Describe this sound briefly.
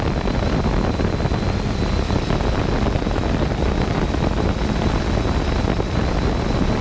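Quadcopter drone's propellers and motors running steadily, heard close up from the drone's own camera.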